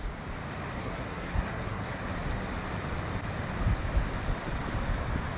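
Wind gusting across the microphone: a steady rushing noise with irregular low rumbling buffets, a little stronger about three and a half seconds in.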